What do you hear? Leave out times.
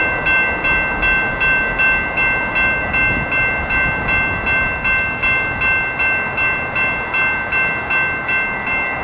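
Railroad crossing warning bell ringing with a rapid, even, unbroken series of dings while the crossing is active: the signal that a light rail train is approaching and the gates are down.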